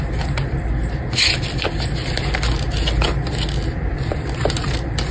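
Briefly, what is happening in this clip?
Paper banknotes rustling and flicking as a stack of cash is sorted by hand. Faint, with scattered short crisp rustles.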